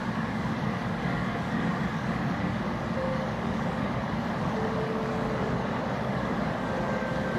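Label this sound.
train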